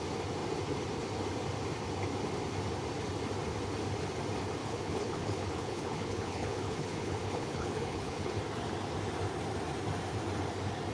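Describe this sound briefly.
Small forest waterfall pouring into a rock pool: a steady rush of splashing water.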